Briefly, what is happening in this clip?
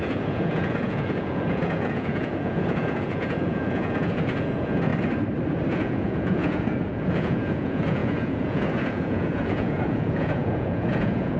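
Double-stack intermodal freight train rolling past: a steady rumble of steel wheels on rail with a continual clickety-clack of wheelsets over rail joints. A thin steady high whine runs through much of it.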